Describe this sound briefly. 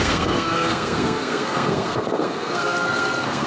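Battery-electric mini excavator's hydraulic system running with a steady whine as the boom moves its hydraulic breaker hammer.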